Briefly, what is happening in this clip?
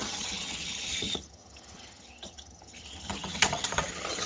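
A blade drawn along a steel ruler, cutting a balsa wood spar strip to depth.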